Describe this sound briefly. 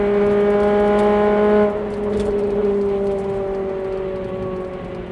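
Honda Civic Type R FD2's four-cylinder VTEC engine and exhaust, holding a steady high note whose pitch sags slowly.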